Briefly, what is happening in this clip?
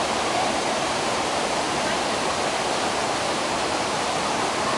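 Steady rush of a waterfall, falling water splashing onto rocks below.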